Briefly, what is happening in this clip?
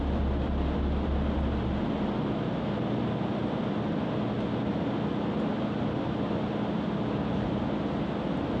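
Steady wind and machinery noise on a warship's flight deck, with a faint hum.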